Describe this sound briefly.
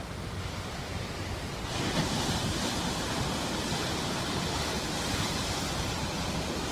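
Ocean surf: small waves breaking and washing in whitewater over rocks, with wind on the microphone.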